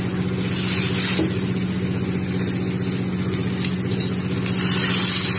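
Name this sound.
frying food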